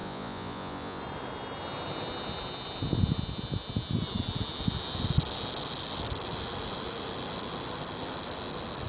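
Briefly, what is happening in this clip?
A cicada singing at close range.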